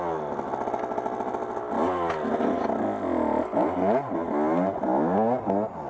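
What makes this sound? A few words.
motorcycle engine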